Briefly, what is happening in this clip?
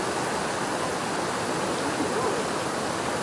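River rapids rushing steadily over boulders.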